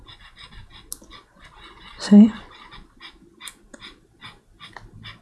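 Blending-pen nib rubbing over coloured pencil on paper in small circular strokes: a faint, soft scratching, about five strokes a second. A short hum of voice cuts in once about two seconds in.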